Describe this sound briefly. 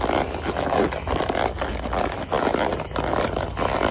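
A gray mustang moving at a quick gait on soft arena dirt, heard from the saddle.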